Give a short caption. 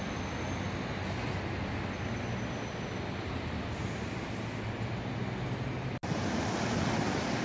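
Steady city traffic with a low engine hum.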